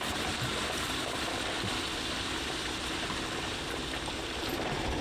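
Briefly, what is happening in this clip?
Stone and gravel grinding and rattling as heavy machinery pushes rock, over a diesel engine running low.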